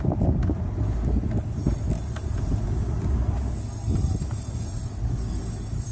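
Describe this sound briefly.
Small clicks and rubbing as a flexible plastic tube is pushed onto a fitting on a PVC pipe, over a steady low rumble.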